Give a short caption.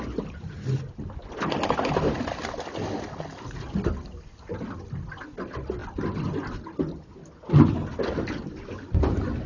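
Sea water lapping and splashing against the hull of a small drifting boat, coming in irregular slaps.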